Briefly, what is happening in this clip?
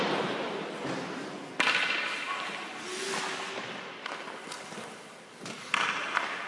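Hockey pucks shot at a goaltender in an ice arena.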